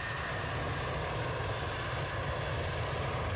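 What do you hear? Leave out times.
Airbus A320's twin IAE V2500 turbofan engines spooling up to takeoff thrust.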